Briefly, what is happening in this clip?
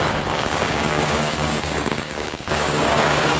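Handheld 1 kW laser rust remover running while it ablates rust off cast iron: a steady, loud buzzing hum with a high hiss.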